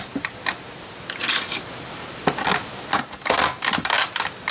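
LEGO flat tiles clicking and snapping as they are pressed down onto plastic studs: a string of sharp clicks, some in quick pairs.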